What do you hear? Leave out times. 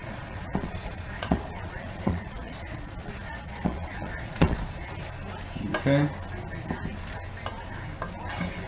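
Vegetable and tofu stir fry sizzling in a frying pan in a thickening black bean sauce, while a utensil stirs it with irregular clicks and scrapes against the pan.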